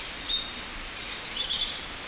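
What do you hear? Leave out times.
Small birds chirping and twittering, many short high calls overlapping over a faint steady background hiss.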